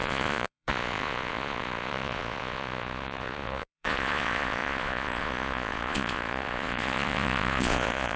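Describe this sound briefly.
Outdoor street ambience dominated by steady road-traffic noise, in several short takes separated by abrupt cuts to silence.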